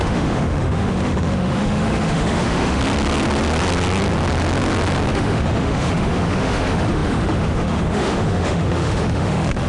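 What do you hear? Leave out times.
Loud onboard sound of a motocross dirt bike's engine being ridden hard, its pitch rising and falling with the throttle and gear changes, with wind buffeting the microphone.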